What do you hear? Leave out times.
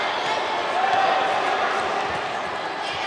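A futsal ball being kicked and bouncing on a sports-hall floor, with children and spectators shouting across the echoing hall.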